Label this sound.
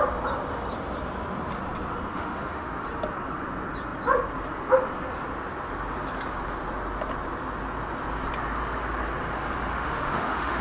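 traffic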